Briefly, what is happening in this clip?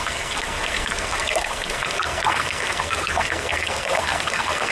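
Creek water flowing and babbling steadily, with many small splashes.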